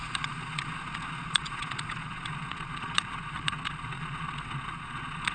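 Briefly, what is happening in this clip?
Rain tapping on a stopped car's windscreen and roof over the low, steady hum of its idling engine, with many sharp drop ticks.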